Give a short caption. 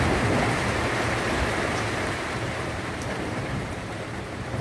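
Steady rain falling on plastic sheeting, with no pitched sound in it.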